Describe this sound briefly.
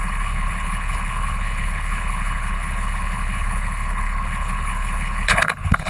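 Truck engine idling with a steady, unchanging drone.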